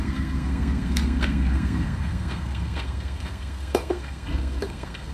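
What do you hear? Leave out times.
Chewing a mouthful of pasta salad with the mouth closed, close to the microphone. A handful of sharp clicks come from a metal fork tapping and scraping a ceramic bowl as it stirs and scoops, over a steady low hum.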